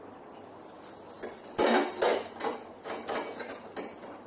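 Metal clanks and clicks of a lawn mower's tubular handle sections being fitted together by hand: two loud clanks about two seconds in, then a run of smaller knocks and clicks.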